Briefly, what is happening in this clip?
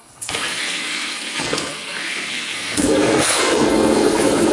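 Suzuki MotoGP race bike being started with a starter roller at the rear wheel: a rising spin-up.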